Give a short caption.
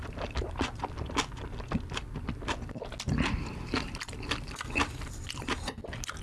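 Close-miked eating sounds.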